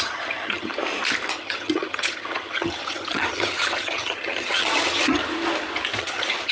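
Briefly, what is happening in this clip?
Eating sounds of people eating rice and curry by hand: wet chewing and mouth noises with scattered clicks and scrapes of fingers and food on metal plates.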